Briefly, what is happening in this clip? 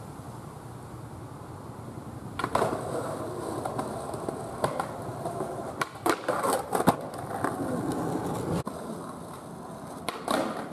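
Skateboard wheels rolling on a concrete sidewalk, a steady rumble broken by sharp clacks of the board's tail and wheels hitting the pavement.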